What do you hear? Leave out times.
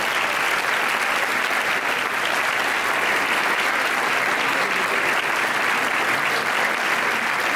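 Audience applauding steadily.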